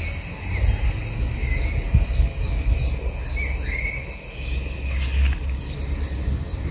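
Outdoor ambience: scattered brief bird chirps over a steady high-pitched insect drone, with a low rumble underneath.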